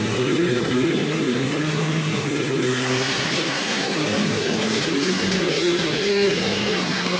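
Muscle-car engines racing down a drag strip, revving hard with the pitch rising and falling as they accelerate, and the engine note changing about three seconds in.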